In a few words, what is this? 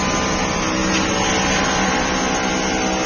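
CNC router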